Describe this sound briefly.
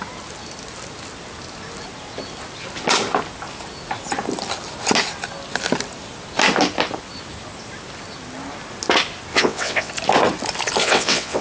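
A run of sharp knocks and clatters as food is handled and set into a terracotta dish.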